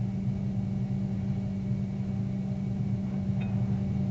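Steady low machine hum, even and unbroken, with a faint light click a little after three and a half seconds in.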